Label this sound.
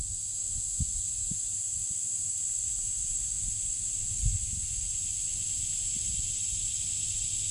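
insects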